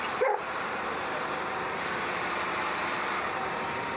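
Dodge Ram pickup's engine running at steady revs while its rear tyres spin in soft mud, throwing dirt: the truck is stuck and not getting traction.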